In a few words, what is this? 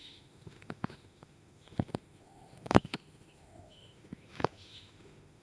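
birds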